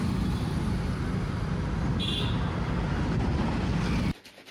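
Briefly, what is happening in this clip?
Road traffic noise: a steady low rumble of passing vehicles.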